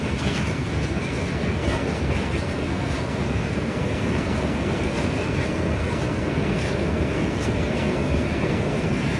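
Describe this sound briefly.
Long freight train of bogie hopper wagons rolling past at close range over a steel truss railway bridge: a steady loud rumble with the clickety-clack of wheels over the rail joints.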